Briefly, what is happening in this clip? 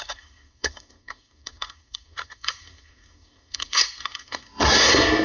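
A series of sharp metallic clicks and clacks from an M14 rifle being reloaded: the empty magazine coming out and a fresh one being seated.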